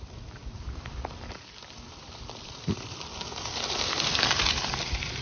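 Leaves and branches of a berry bush rustling and crackling as a black bear pulls at them to feed, with scattered twig snaps. The rustling swells to its loudest about three and a half to four and a half seconds in.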